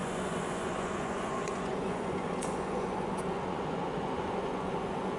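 TIG welding arc being struck on steel pipe, likely an HF start: two sharp snaps about a second apart, then a fainter one, over a steady background hiss.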